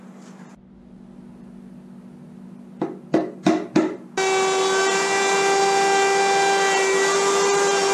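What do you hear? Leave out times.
Plunge router running and cutting into a hardwood thwart, used to cut the opening through to the daggerboard trunk. It is heard in several separate runs.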